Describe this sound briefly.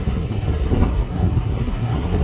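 Jeep engine running with a steady hum while the vehicle moves slowly over rough desert ground, with low rumble and a few short knocks from the rocky track.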